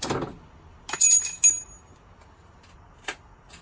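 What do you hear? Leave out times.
Metal clanks and knocks as a socket extension and a Honda Civic front strut assembly are worked loose from the steering knuckle.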